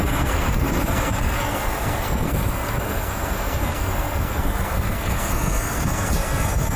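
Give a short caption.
Rear-loading garbage truck running as it empties a wheeled waste bin into its compactor, a steady low rumble, mixed with wind buffeting the microphone.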